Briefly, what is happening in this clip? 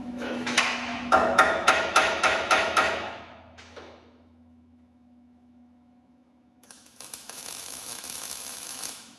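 A MIG welder laying short stitch welds on a steel truck frame.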